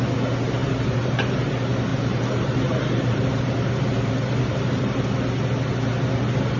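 Steady low machine hum, even and unbroken, with a couple of faint clicks near the start and about a second in.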